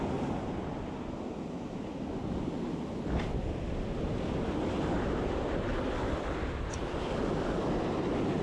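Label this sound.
surf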